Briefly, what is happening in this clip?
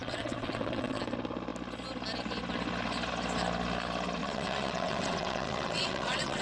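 Helicopter flying overhead: a steady beat of its rotor blades over the drone of its engine, loud throughout.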